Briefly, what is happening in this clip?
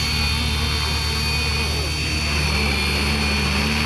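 Flywing FW450 electric RC helicopter hovering low and setting down, its rotor and motor giving a steady whirring hum.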